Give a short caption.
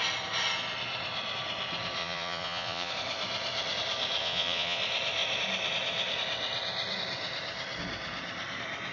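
HO scale model freight train led by a CSX GP38-2 model locomotive running past on the track, with a whine that shifts in pitch over the rolling of the wheels on the rails.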